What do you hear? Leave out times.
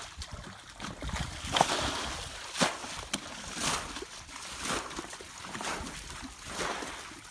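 Shallow muddy water splashing and sloshing in irregular surges as hands grope and scoop through a flooded ditch, with a few sharp clicks.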